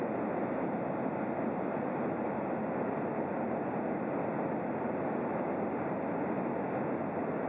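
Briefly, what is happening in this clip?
Steady cabin drone of a high-wing Cessna cruising: engine, propeller and rushing air heard from inside the cabin.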